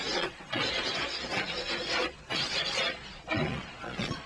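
Chalk scratching on a blackboard in a series of short, uneven strokes as a word is written, then a short louder thump about three and a half seconds in.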